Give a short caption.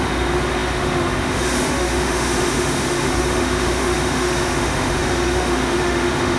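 Metra bi-level push-pull commuter train rolling into the station and braking to a stop.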